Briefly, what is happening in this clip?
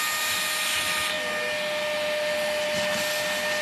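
Vacuum cleaner running steadily with a constant motor whine as its nozzle sucks crumbs and dirt off a gas stove top around the burner.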